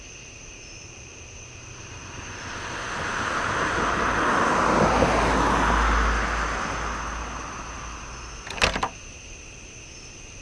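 A vehicle passes by, its noise swelling over a few seconds and fading away, over a steady high-pitched electrical whine. About eight and a half seconds in, a few sharp metallic clicks of the glass door's handle and latch as it is pushed open.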